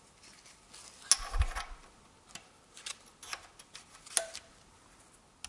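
Light metallic clicks and clinks as a steel timing-chain crankshaft sprocket is handled and fitted against the crankshaft nose of a Toyota 2AZ-FE engine. The taps are scattered and irregular, a few of them louder.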